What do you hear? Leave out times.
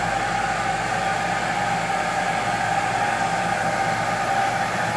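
A PG-80T cryogenic deflashing machine running in its automatic cycle: a steady, loud mechanical whirring with a constant whine.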